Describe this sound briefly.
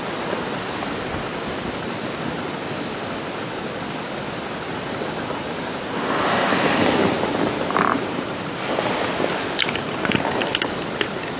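Crickets trilling in a steady high-pitched chorus, faint.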